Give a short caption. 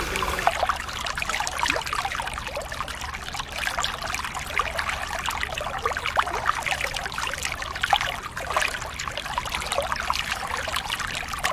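Water trickling and splashing steadily in a seal's pool.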